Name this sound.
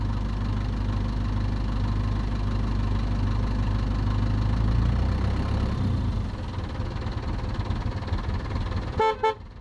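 truck engine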